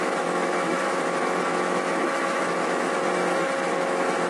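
Steady hiss with a faint electrical hum: the background noise of the recording line.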